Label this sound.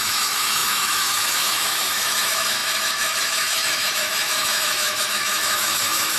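table saw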